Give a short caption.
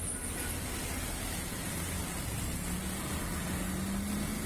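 Motor scooter riding through city traffic: steady engine, road and rushing-air noise.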